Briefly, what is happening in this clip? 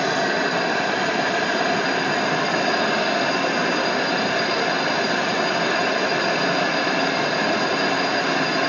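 JWEI RC-series computerised flatbed cutting machine running as it cuts 1.5 mm PVC board: a loud, steady whine and rush from its motors and cutting head.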